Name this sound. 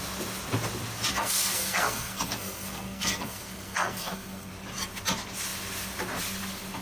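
ladle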